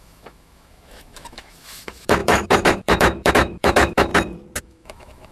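Metal hammer striking a leather hole punch held on a leather strap: a quick run of about a dozen sharp blows within two seconds, driving the punch through the leather.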